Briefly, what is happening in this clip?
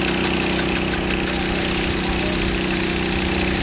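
A fire hose spraying water rushes briefly.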